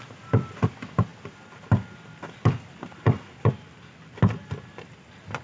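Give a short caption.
Basketball bouncing on a hard dirt court as it is dribbled: about a dozen sharp, uneven thuds.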